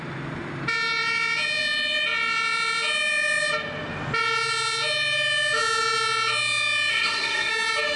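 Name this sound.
fire engine siren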